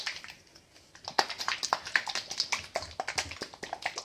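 A plastic slime shaker cup shaken by hand, the water and slime activator inside sloshing, with quick irregular clicks and rattles from the cup; the shaking pauses briefly about half a second in.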